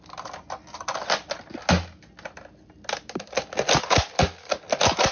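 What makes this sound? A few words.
toy blaster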